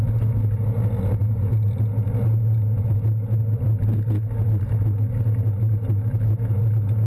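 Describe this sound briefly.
Steady low rumble of a bicycle rolling over city pavement, picked up through a handlebar-mounted GoPro Hero 2, with the noise of buses and cars in street traffic around it.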